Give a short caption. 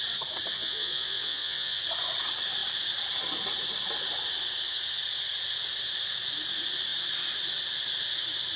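A steady, high-pitched insect chorus that carries on unbroken.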